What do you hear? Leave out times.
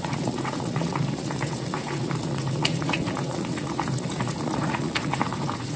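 Seafood soft tofu stew boiling hard in a stainless steel pot on a gas stove, bubbling steadily with many small popping bursts. A steady low hum runs underneath.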